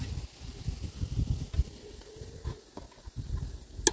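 Irregular low handling noise of a plastic-boxed charge controller being held and turned, with a few faint small knocks as a metal tool is put to its DIP switches.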